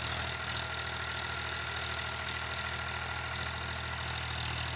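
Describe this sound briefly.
Powertrac 439 Plus tractor's diesel engine running steadily under load, pulling a 7-foot rotavator.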